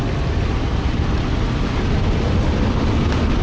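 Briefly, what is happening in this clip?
Off-road vehicle driving along a rutted dirt trail: a steady low rumble of the ride with a few faint knocks, and wind buffeting the microphone.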